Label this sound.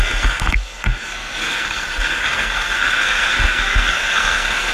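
wind noise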